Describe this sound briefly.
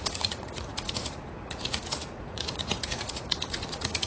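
Fast typing on a Gigabyte Aorus 15G laptop's Omron mechanical keyboard.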